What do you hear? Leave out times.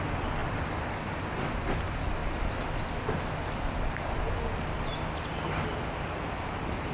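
Steady outdoor background noise along a walking path, with a few faint high chirps and light clicks.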